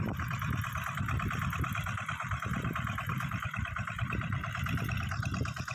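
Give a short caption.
Single-cylinder diesel engine of a walk-behind two-wheel hand tractor running steadily under load as it pulls a furrowing implement through tilled soil.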